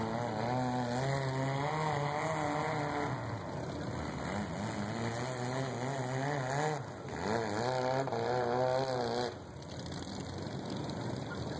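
Riding lawn mower engines running and revving unevenly, their pitch wobbling up and down. The revving drops away about nine and a half seconds in, leaving a lower, steadier engine sound.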